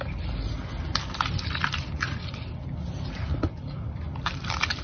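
Purple slime squeezed and kneaded by hand: faint, squelchy squishing with small scattered wet clicks and pops.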